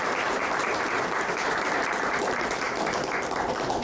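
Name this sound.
applause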